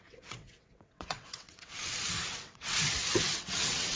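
Paper rustling and scraping as paper-covered moulds are handled and slid over the table, in three bursts of about a second each from about two seconds in, after a few light clicks.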